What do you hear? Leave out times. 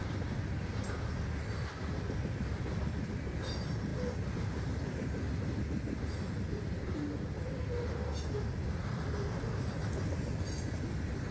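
Loaded ballast hopper cars of a CSX freight train rolling steadily past: a constant low rumble of wheels on the rails, with occasional sharp clicks.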